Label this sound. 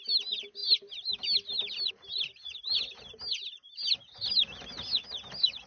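chick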